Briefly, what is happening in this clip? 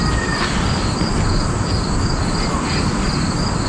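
Crickets chirping steadily in a high, even pulse.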